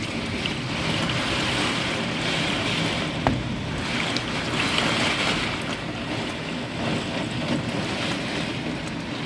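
Heavy typhoon rain pelting a window pane, a steady hiss that swells and eases in waves, with a single sharp tap about three seconds in.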